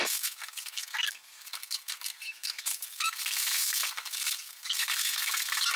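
Plastic wrap crinkling and rustling, with squeaks from foam packing, as a new microwave is unwrapped by hand. The sound is an uneven run of quick crackles rather than a steady noise.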